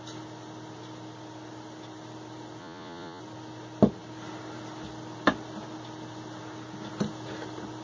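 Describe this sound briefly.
Sharp knocks of soap bars and hands against a wooden wire soap cutter, six or so scattered through.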